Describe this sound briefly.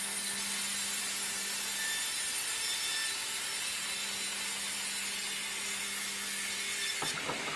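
Sawmill line cutting a log: a debarker liner's small circular saw scores the bark and a band saw cuts through the wood, a dense sawing noise over a steady electric-motor hum.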